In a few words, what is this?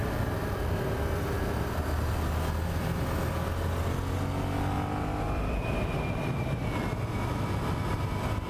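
motorcycle engine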